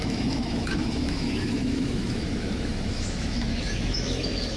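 Outdoor street ambience: a steady low rumble with a few short, high bird chirps in the second half.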